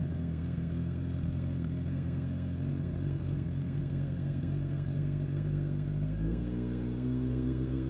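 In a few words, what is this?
motorcycle engine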